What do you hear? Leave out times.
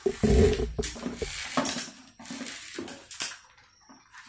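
Corrugated cardboard being handled: sheets rustling and scraping against each other, with a few sharp taps and knocks as strips are pushed against a plastic tube.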